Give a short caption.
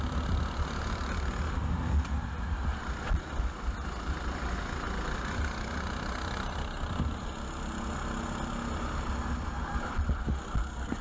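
Sodi RT8 rental kart's four-stroke engine running hard at racing speed, heard from an action camera on the kart, with a deep rumble and a loudness that wavers continually.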